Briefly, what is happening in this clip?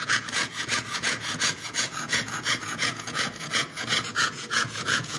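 Jeweler's saw cutting through a thin metal sheet, piercing out the background of an engraved pendant.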